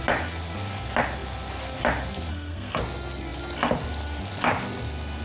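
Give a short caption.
Chef's knife slicing carrots into rounds on a wooden cutting board.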